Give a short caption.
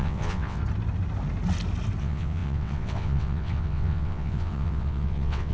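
Wind buffeting the microphone on a sailboat under sail: a steady low rumble, with scattered light clicks throughout.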